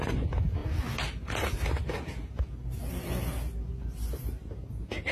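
A baby dozing off, heard as faint, uneven breathing and small rustles, with a short, louder snore-like sound near the end.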